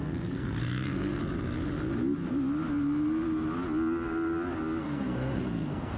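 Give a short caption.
Several motocross motorcycles racing, their engines revving up and falling back again and again with the throttle and gear changes.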